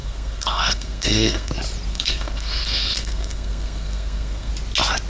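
A man muttering and whispering quietly to himself in short snatches, about half a second in and again near the end, with a brief breathy hiss about two and a half seconds in.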